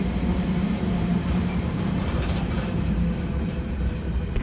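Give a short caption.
Container freight train's flat wagons rolling past on the rails with a steady, loud rumble.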